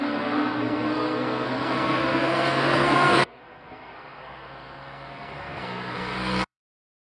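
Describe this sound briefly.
GT3 race car engines at speed in a few edited clips.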